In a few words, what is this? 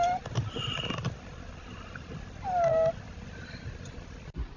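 cat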